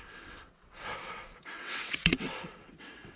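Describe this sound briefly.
Airsoft gun firing two bursts of rapid shots.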